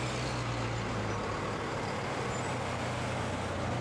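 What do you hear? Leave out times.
A motor vehicle's engine running with a steady low hum, mixed with traffic noise.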